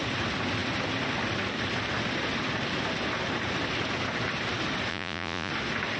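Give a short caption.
Steady, dense rattle of river pebbles sliding down the barge hold's sloped steel floor and pouring through the unloading gap.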